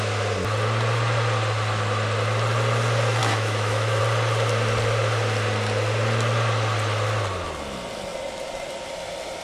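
A small motor hums steadily at a low pitch over a steady hiss. About seven and a half seconds in it winds down and stops, leaving the quieter hiss.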